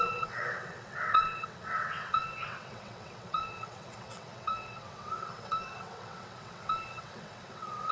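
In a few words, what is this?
beep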